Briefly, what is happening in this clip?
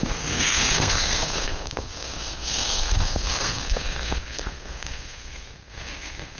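Handling noise from a pourer being worked into a wine bottle's neck: light scrapes and scattered clicks.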